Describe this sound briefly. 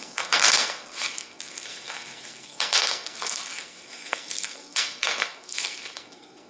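Bubble wrap packaging being handled and unwrapped, crinkling and crackling in irregular bursts.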